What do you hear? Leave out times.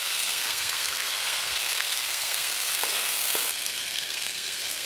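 Meat and onions sizzling hard in hot fat on a steel harrow-disc pan, stirred now and then with a wooden spoon.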